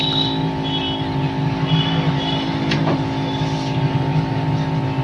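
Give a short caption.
LCD screen separator machine running with a steady hum while it heats the phone's glass, ready for wire cutting.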